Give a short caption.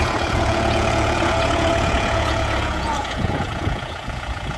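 Kubota MU4501 tractor's four-cylinder diesel engine running steadily under load while pulling a tine cultivator through the soil.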